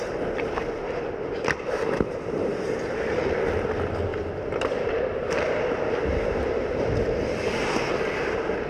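Ice hockey play heard from inside the goal: skate blades scraping and carving the ice over a steady hum, with several sharp clacks of sticks and puck at intervals.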